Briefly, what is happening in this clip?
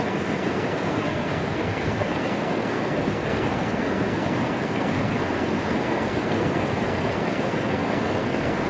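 Shallow stream rushing over rocks and riffles: a steady, even rush of water.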